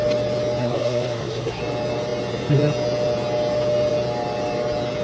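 Corded electric hair clippers buzzing steadily as they cut a boy's hair, with a brief low sound about halfway through.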